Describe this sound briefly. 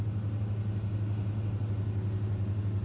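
Cessna 172S's TAE 125-02-114 four-cylinder turbodiesel engine and propeller droning steadily inside the cockpit on final approach. The deep hum holds an even pitch with no change in power.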